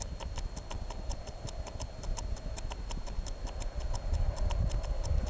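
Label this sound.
wind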